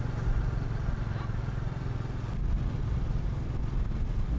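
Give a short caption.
Motor scooter engine running steadily while riding, a low, even rumble.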